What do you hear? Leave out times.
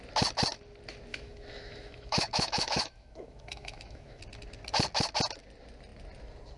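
Airsoft rifles firing in short rapid bursts of sharp clicking shots, again and again.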